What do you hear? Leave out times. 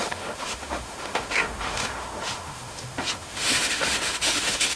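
Small screw clamps being handled and loosened on a wooden boat frame: scattered sharp clicks and knocks of metal and wood, with a few louder snaps.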